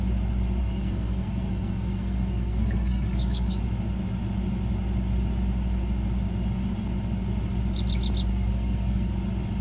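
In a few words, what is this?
songbird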